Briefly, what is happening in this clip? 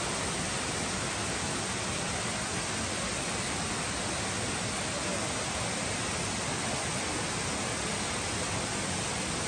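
Steady, even rush of flowing water, like a stream or small waterfall, with no change in level throughout.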